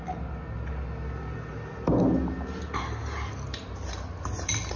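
A drinking glass set down on a table with one sharp knock about two seconds in, followed by lighter clicks and clinks of a glass bowl being handled on a plate.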